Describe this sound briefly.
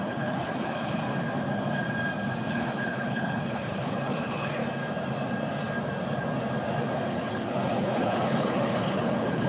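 Turbine-powered firefighting vehicle's jet engine running steadily with a high whine, blasting water mist, over the rushing noise of a burning gas-jet fire. The sound grows gradually louder.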